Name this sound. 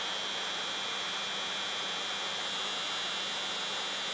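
factory machinery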